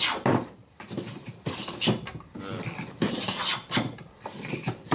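Wooden hand plane shaving a board: about four rasping strokes, each lasting well under a second, some ending in a sharp knock.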